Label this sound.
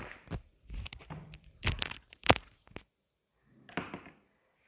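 knocks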